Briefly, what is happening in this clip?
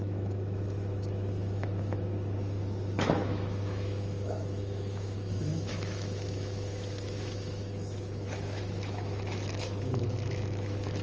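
A steady low hum with an even background hiss.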